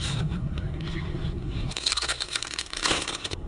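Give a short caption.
Packaging being unwrapped and handled: plastic or paper crinkling and tearing in bursts, with sharp taps and clicks as items are picked up and set down.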